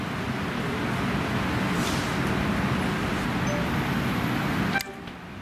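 Steady background din like road traffic, with faint horn-like tones. It cuts off abruptly near the end, leaving a quieter background hum.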